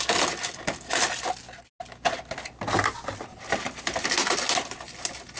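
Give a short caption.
Irregular crinkling, rustling and tearing of plastic wrap and cardboard as sealed boxes of 2022 Select football cards are handled and opened by hand, with occasional knocks of boxes on the table. The sound cuts out briefly a few times.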